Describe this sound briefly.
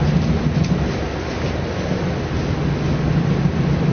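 Inside a moving Shore Line East commuter train coach: a steady low rumble of the wheels and running gear on the rails, with a few faint clicks.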